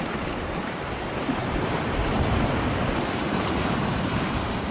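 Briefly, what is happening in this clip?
Sea swell surging and breaking against shore rocks, rising and easing in waves of white water, with wind buffeting the microphone.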